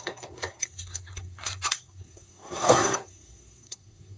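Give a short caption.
Metal parts of a two-stroke brush cutter engine clicking, knocking and clattering as they are handled and fitted together during reassembly, with a few louder, longer bursts of clatter. The engine is not running.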